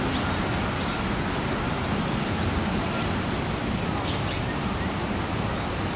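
Steady outdoor background noise with a few faint, short bird chirps now and then.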